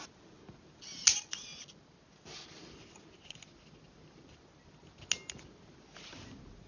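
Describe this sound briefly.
Fingerprint padlock handled in the fingers.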